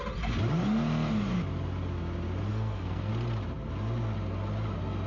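Racing car engine idling with repeated throttle blips, the revs rising and falling about five times, a little under a second apart.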